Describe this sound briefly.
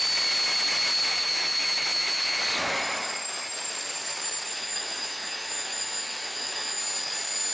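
Homemade turbojet engine with afterburner running at full noise on a test stand: a steady jet roar with a high turbine whine.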